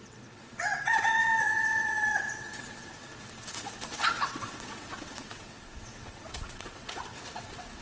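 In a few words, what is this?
rooster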